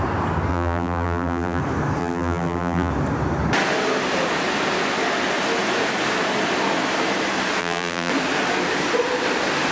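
Low, steady rumble of city traffic that cuts off about three and a half seconds in, replaced by the steady rush of shallow water flowing down a sloped walkway.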